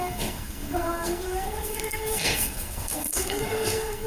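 A person's voice faintly singing a few drawn-out, gliding notes, with a couple of soft handling rustles.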